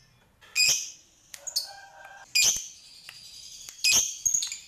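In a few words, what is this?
lovebird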